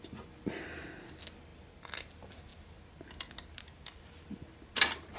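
Light, scattered clicks and scrapes of small metal pump parts being handled on the bench, with a cluster of sharper clicks about four and a half seconds in.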